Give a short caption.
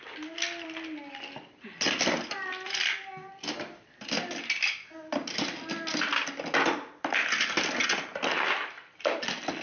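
Wooden and plastic toy trains clacking against each other as they are gathered up by hand and dropped into a plastic storage bin, in a run of uneven clatters.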